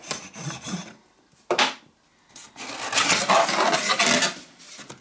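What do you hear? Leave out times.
A cardboard box being cut open with a pocket knife and pulled open by hand.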